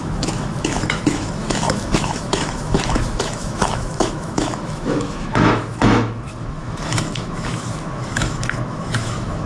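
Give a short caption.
Wooden spatula stirring and folding flour into thick cookie dough in a glass bowl, with irregular knocks and scrapes of the spatula against the glass.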